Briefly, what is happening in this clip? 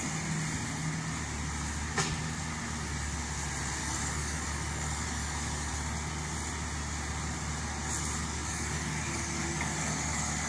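Komatsu hydraulic excavator's diesel engine running steadily as it digs and loads soil into a dump truck, with a few sharp knocks.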